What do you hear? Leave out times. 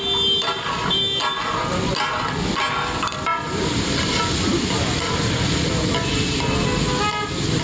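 Mutton chops sizzling on a flat iron tawa, with repeated knocks and scrapes of metal spatulas, over steady street traffic.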